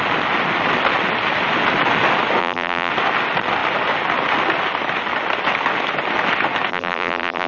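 Dense crackling hiss of river water and debris from a dynamite blast raining back down, holding steady and easing a little near the end.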